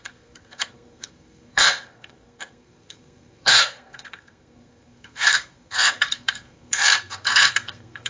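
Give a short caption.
Irregular metallic clicks and clinks of hand tools and small metal parts being handled and tapped, some in quick clusters with pauses between.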